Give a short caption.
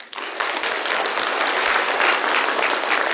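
Audience applause.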